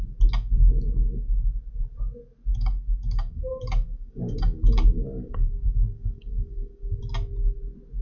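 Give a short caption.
Computer mouse clicking: about fifteen sharp, irregular clicks, some in quick pairs, over a low hum.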